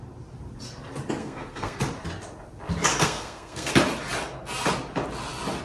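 Irregular soft knocks and rustles of an interior door being pushed open and passed through, with footsteps; the strongest knocks come about three and four seconds in.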